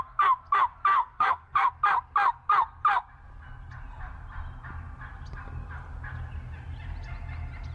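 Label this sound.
turkey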